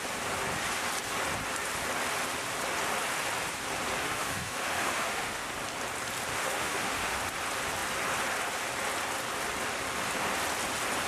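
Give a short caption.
Torrential cloudburst rain falling on a moored sailboat and the harbour water around it, heard from under the boat's canvas cover: a loud, steady hiss of countless drops.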